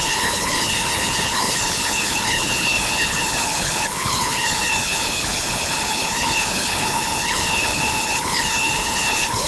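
Electric random orbital sander running while sanding a pallet-wood slat: a steady high whine, with brief slight rises in pitch every second or two.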